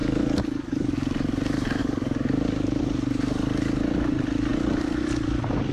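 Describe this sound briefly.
Husqvarna FE 250 enduro bike's single-cylinder four-stroke engine running steadily under load on a rocky trail, with knocks and clatter from the wheels and suspension over stones.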